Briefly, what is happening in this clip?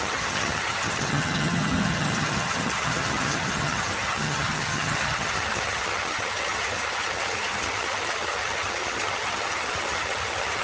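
Steady rain.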